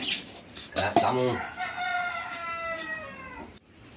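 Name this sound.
rooster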